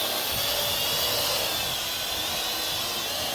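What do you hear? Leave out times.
Parrot AR.Drone quadcopter's four electric motors and propellers whirring steadily in flight, the whine wavering up and down in pitch as the motors change speed to steer and hold the drone.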